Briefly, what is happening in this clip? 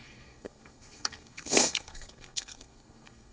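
Close-miked eating.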